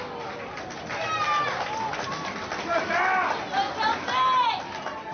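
High-pitched shouts and calls carrying across a football ground, several voices at once, over the general chatter of spectators.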